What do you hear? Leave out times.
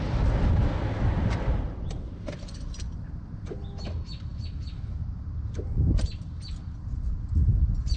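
Ignition key held to start on a 2005 Scion tC that won't crank.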